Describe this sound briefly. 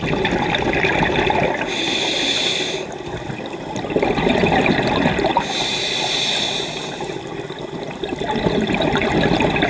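Scuba diver breathing through a regulator underwater: a short hiss on each inhale.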